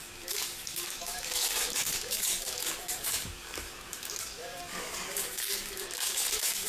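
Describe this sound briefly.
Panini Prizm foil card pack wrappers crinkling and tearing as packs are ripped open by hand, in several bursts with short pauses between.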